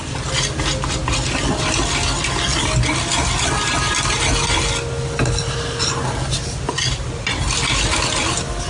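Wire whisk stirring cassava-flour batter in a glass bowl: faint, irregular scraping and ticking of the wires against the glass.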